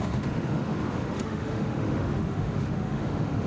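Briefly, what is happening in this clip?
Car engine accelerating.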